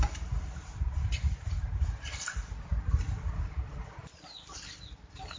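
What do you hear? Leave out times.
Rustling and clicking as hands handle food in a plastic basket and a metal colander.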